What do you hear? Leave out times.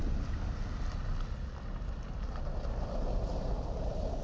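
Diesel engine of a Renault Midlum 180 truck idling steadily, with wind buffeting the microphone in gusts.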